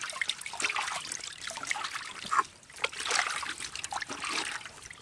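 Water splashing and trickling in a large metal basin as hands scrub and lift a crocodile, water running off its scaly hide back into the basin, with a brief lull about halfway through.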